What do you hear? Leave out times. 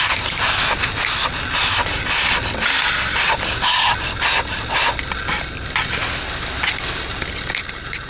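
Irregular rustling and clicking handling noises close to the microphone, over a low steady hum inside the car.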